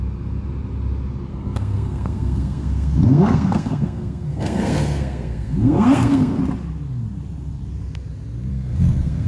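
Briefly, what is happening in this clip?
Sports car engine idling steadily.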